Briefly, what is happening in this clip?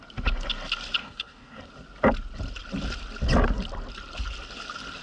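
Double-bladed paddle dipping and splashing as a sit-on-top fishing kayak is paddled on choppy sea.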